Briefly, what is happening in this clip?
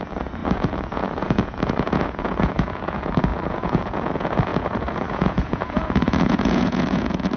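Fireworks going off: a dense, continuous run of sharp bangs and crackling.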